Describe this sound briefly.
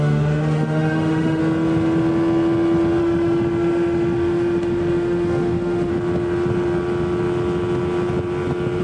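Yamaha 30 hp outboard motor running steadily at cruising speed close by, its note holding one pitch, over the rush of the boat's wake.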